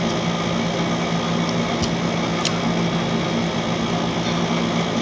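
Window air conditioner running with a steady, low hum. A couple of faint ticks about two seconds in.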